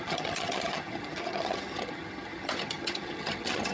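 VHS cassette being pushed into the cassette housing of a Panasonic NV-FS 88 S-VHS VCR opened for repair: a string of sharp plastic and metal clicks and clatters from the tape and the loading mechanism, in a cluster at the start and again in the second half, over a faint steady hum.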